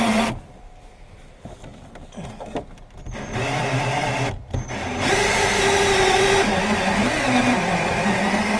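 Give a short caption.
Cordless drill driving a glass-removal wire winder, running steadily as it reels in the cutting wire through the back-glass urethane.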